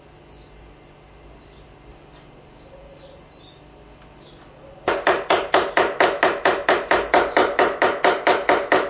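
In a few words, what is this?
hammer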